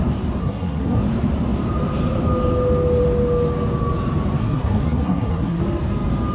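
Vienna U-Bahn U4 train running along the line, heard from inside the car: a steady rumble of wheels on rails, with thin high tones coming in about one and a half seconds in and holding to the end.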